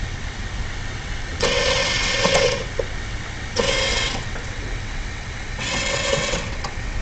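Small electric drive motor of a model paddle steamer whirring in three short spurts about two seconds apart, running the sprockets and steel roller chain to the paddle-wheel axle.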